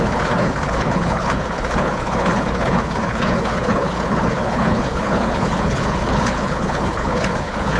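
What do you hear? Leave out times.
Farm machinery running with a steady rattling clatter.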